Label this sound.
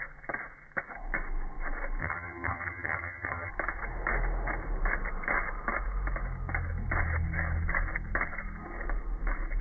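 butterfly wings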